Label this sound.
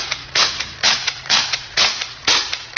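BB gun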